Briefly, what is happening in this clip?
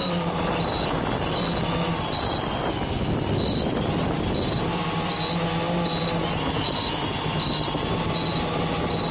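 Octocopter's electric motors and propellers whirring steadily in flight, the pitch of the drone hum drifting up and down as the motor speeds change while it manoeuvres.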